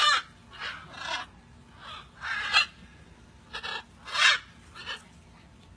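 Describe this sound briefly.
Blue-and-gold macaws squawking.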